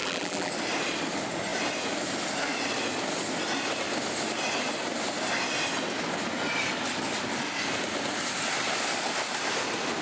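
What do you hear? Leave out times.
Norfolk Southern intermodal freight train's loaded well cars rolling past close by: a loud, steady rumble of steel wheels on rail, with repeated clacks over rail joints and brief wheel squeals.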